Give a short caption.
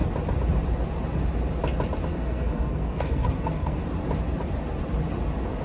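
Pingxi Line diesel railcar running slowly, heard from on board: a steady low rumble of engine and wheels, with a few scattered sharp clicks.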